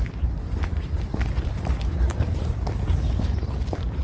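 Footsteps on a paved towpath: a loose string of light taps over a steady low rumble.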